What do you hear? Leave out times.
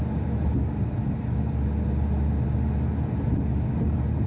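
A truck's engine drones steadily, heard from inside the cab while cruising on the highway.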